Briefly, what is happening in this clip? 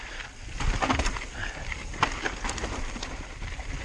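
Mountain bike descending rocky singletrack: tyres crunching over gravel and loose rock, with constant clicks and rattles from the bike, and wind rumbling on the chin-mounted action camera's microphone.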